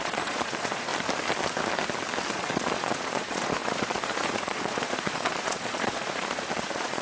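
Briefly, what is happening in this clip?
Steady rain pattering on the tent fabric, a dense, even patter of drops.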